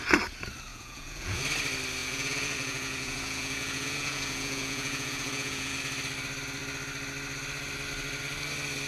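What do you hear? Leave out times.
Snowmobile engine on the move.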